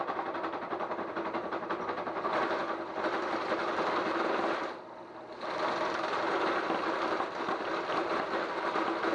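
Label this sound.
drill press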